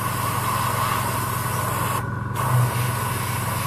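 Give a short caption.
Airbrush spraying a thin coat of gloss varnish.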